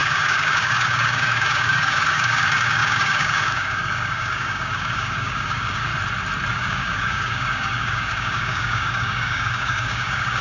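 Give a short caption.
Small 12 V electric motor driving a homemade magnet crankshaft machine with a flywheel, running steadily with a whirring whine.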